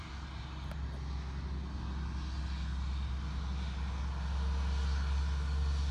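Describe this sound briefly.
A jet airliner's engines at taxi power as it backtracks along the runway.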